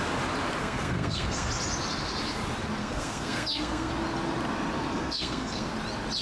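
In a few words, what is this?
birds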